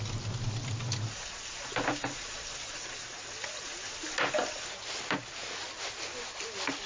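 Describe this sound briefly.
Cooking sounds.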